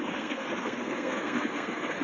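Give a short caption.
Rushing, splashing water from an irrigation pump's outlet pipe pouring into a channel, a steady noise.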